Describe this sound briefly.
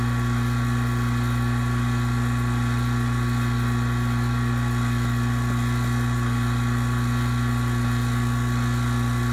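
Vacuum pump running steadily with an even, unchanging hum while it pulls a deep vacuum on refrigerant manifold gauges.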